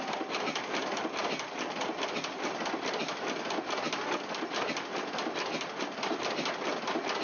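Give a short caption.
Vintage Dutch-built industrial diesel engine running steadily with a fast, even mechanical clatter.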